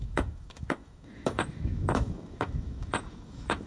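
Small hand hammers striking glacial fieldstones to split them into smaller, flat-sided paving stones. About eight sharp, uneven clinks, each with a brief high ring.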